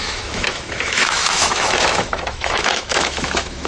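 Paper and cardboard rustling and crinkling in short, irregular strokes as a string-tied cardboard parcel is unwrapped and its lid opened.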